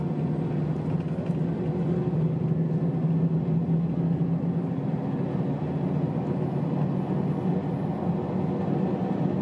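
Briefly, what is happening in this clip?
The Volvo diesel engine of a 1997 Steyr SL 12 bus running steadily at road speed, heard from inside the passenger cabin over steady tyre and road noise.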